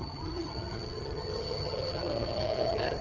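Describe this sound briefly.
Alstom Metropolis train on Budapest's M4 metro pulling away from a station, heard from inside the carriage. The traction motors' whine rises smoothly in pitch as the train accelerates, while the running rumble grows louder.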